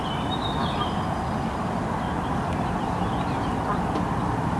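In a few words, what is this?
goose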